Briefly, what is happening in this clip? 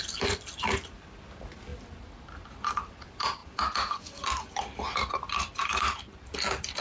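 Clear ice cubes being bitten and crunched between the teeth close to the microphone.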